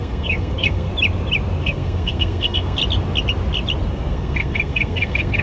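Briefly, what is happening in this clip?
Small birds chirping almost without pause in quick runs of short notes.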